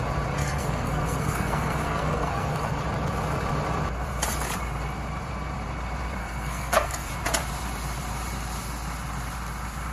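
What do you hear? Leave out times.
Compact tractor's diesel engine running steadily as it drags a chained log over the forest floor, with a few sharp clicks.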